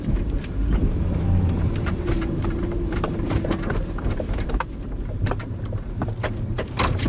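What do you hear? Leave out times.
Plow truck's engine running under load, its pitch rising and falling as it pushes and backs against heavy wet snow, with scattered clicks and knocks throughout.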